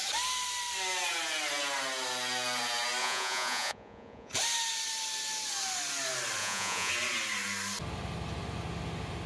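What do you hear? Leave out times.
Small air-powered cutoff tool whining as its wheel cuts rusted sheet-steel quarter panel, the pitch sliding down and up as the wheel bites and frees.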